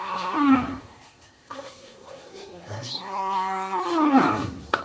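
A cow mooing twice: one call ends about a second in, and a longer one starts about three seconds in. Each drops in pitch as it fades.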